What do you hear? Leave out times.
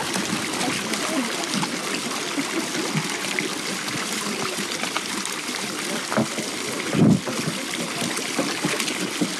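A dense crowd of carp gaping and slurping at the water surface, a steady wet churning full of small irregular smacks, pops and splashes.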